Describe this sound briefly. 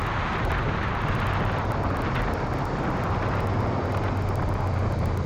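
Honda CBR500R's 471cc parallel-twin engine running at steady revs while riding, under heavy wind rush on the microphone.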